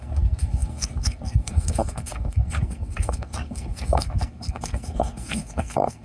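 Baby goat sucking on a pacifier: a steady run of small wet clicks and smacks with a few brief squeaks, the loudest near the end, over a low rumble of wind on the microphone.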